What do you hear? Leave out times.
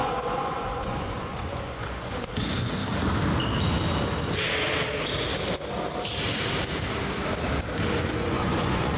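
Basketball game in a gym hall: many short, high sneaker squeaks on the court floor, the ball bouncing, and players' shouts echoing in the hall.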